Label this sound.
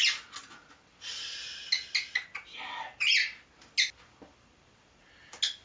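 lovebird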